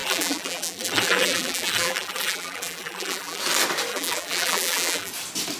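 Plastic bag of potting soil crinkling and rustling as it is tipped and squeezed over a plastic tub, with soil pouring into the tub. Loudest about a second in and again around three and a half to four and a half seconds in.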